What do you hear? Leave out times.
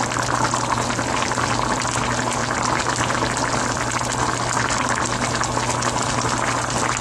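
Lentil stew simmering in a pot: a steady bubbling with many small irregular pops, over a low steady hum.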